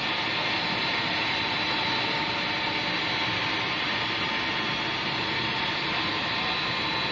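ZRFT1300 high-speed paper slitting machine running: a steady mechanical drone and hiss with a few steady hum tones over it.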